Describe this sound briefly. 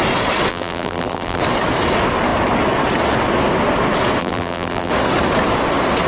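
Steady rushing noise of tsunami floodwater.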